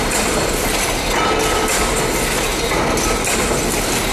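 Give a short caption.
Wire-mesh weaving loom running, weaving 40-mesh 304L stainless steel wire cloth: a steady metallic clatter of fine clicks.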